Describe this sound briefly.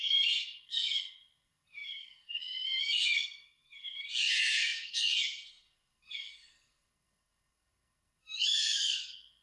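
Red fox giving its mating-season scream.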